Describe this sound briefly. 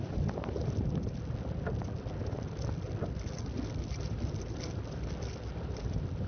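Velomobile rolling along asphalt at about 30 km/h: steady wind buffeting on the microphone over a low tyre-and-road rumble, with a few small sharp ticks and knocks.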